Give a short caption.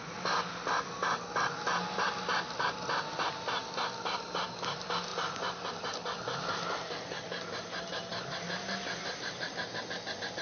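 G-scale Bachmann model steam locomotive's sound unit chuffing as the train gets under way.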